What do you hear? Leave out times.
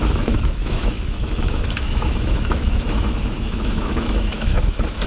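Nukeproof Mega full-suspension mountain bike descending a dry dirt trail: tyres rolling over dirt and dead leaves, the bike rattling and knocking over bumps, and wind rumbling on the camera's microphone.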